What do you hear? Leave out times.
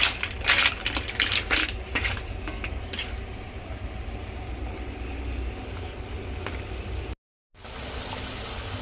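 Mussel and crab shells clattering and knocking against a stainless steel wok as they are stirred with a wooden spatula.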